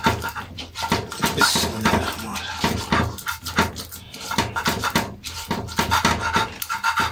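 Silwatta (stone grinding slab and hand stone) at work: the stone roller is rocked and rubbed over the textured stone slab, crushing soaked urad dal. It makes repeated rhythmic scraping and grinding strokes, several a second.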